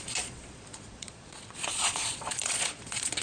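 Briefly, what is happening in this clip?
Paper rustling and crinkling as the crinkled pages of a handmade junk journal are handled and turned.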